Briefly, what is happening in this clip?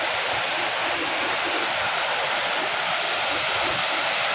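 Small waterfall: a thin stream of water falling down a rock face onto rock and into a pool, making a steady rush of splashing water.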